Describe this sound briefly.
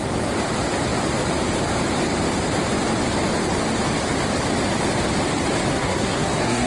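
Fast mountain creek rushing over rocks in white-water rapids and cascades: a steady, loud rushing of water.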